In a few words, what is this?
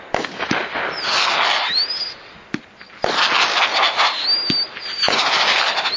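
fireworks cake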